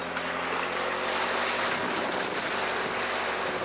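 An off-road vehicle driving, its engine running steadily under a loud rush of wind and road noise that swells in the middle.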